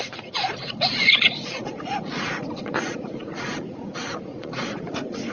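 Two people blowing up latex balloons: a string of quick puffs of breath, about two to three a second, as air is blown in and drawn back between blows. A brief louder squeak comes about a second in.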